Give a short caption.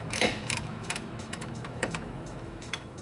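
Hand socket ratchet clicking in short strokes as bolts are run in overhead.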